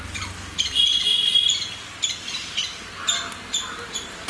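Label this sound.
ladle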